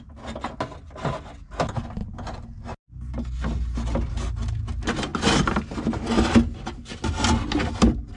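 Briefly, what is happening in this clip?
Old glove compartment being pried and worked out of a pickup's dash.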